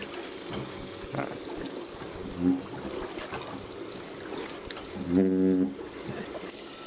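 Water trickling and splashing steadily into a shallow fountain pool. A brief voice sound is heard about five and a half seconds in.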